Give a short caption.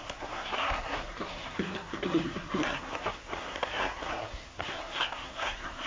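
Hands scrubbing shampoo lather through a horse's wet mane, a dense run of wet, crackly squishing and rubbing, with scattered knocks.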